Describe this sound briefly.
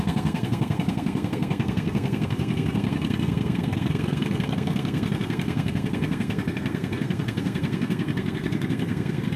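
An engine running steadily with a fast, even pulsing.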